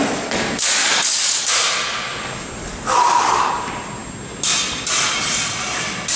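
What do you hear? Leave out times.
Original 1850s Swedish army steel practice sabres clashing and the fencers' feet stamping on the hard floor in sparring.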